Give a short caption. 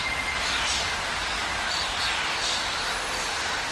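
Birds calling, many short chirps and calls scattered throughout, over a low steady rumble.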